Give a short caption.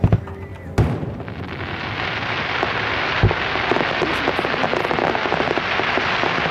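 Fireworks shells bursting.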